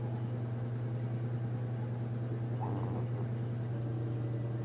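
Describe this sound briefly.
A steady, low mechanical hum, like a motor running without a break.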